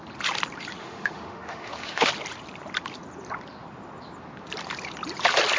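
Lake water sloshing and splashing as a small carp is let go from the angler's hands at the bank. There are a few short splashes, the loudest about one and a half seconds in and a longer one near the end.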